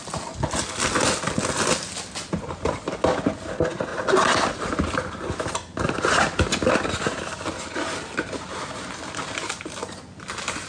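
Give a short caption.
Plastic shrink-wrap being torn off a trading-card box and crinkled, with dense irregular crackling.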